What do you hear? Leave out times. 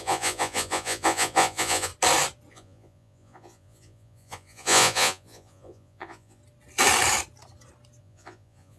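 Very small hand saw cutting through a fishing rod section.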